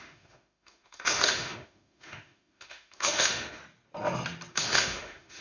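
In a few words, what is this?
scooter kickstart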